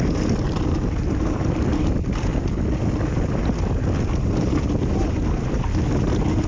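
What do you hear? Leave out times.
Wind buffeting the camera microphone over the rolling rumble of mountain bike tyres on a dirt trail at speed, with scattered knocks from the bike over rough ground.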